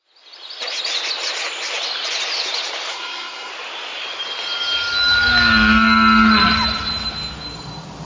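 A cow moos once, a long call lasting about two seconds that drops in pitch as it ends, peaking about six seconds in. Before it, soft outdoor ambience with small bird chirps.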